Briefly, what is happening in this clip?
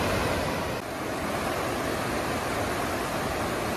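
Steady rush of flowing water.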